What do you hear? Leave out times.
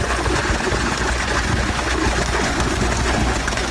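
Concrete truck's diesel engine running steadily, a constant low rumble, as wet concrete pours from its chute into a rebar-filled footing form.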